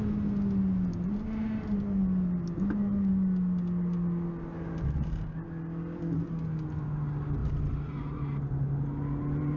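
McLaren 600LT's twin-turbo V8 heard from inside the cabin, running at a steady, fairly loud note that sags slowly in pitch, with a brief rise in revs about one and a half seconds in.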